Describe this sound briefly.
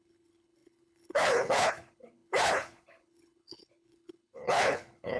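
Young American Bully barking at an open umbrella held toward it: six loud barks in two groups of three.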